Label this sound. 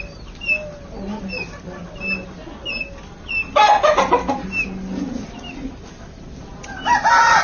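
bird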